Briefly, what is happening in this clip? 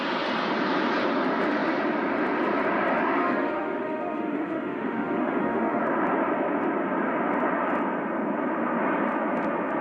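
A formation of Snowbirds CT-114 Tutor jet trainers flying over, their turbojets making a steady rushing jet roar.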